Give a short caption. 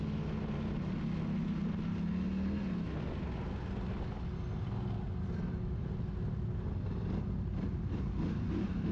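Polaris Scrambler 1000 XP quad's twin-cylinder engine running under way, its note rising and falling as the throttle changes, with other quads' engines running ahead.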